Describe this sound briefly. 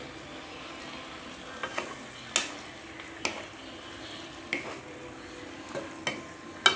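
Raw chicken pieces sizzling in oil with sautéed tomatoes in a granite-coated wok.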